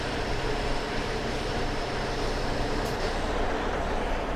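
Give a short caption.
Semi truck's diesel engine running steadily.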